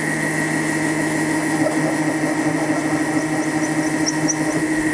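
Benchtop milling machine fitted with a 600 W brushless motor, its spindle running slowly with a steady whine while a small chamfering bit cuts a chamfer in a hole in a brass flywheel.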